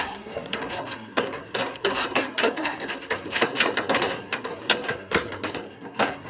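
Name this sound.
clicking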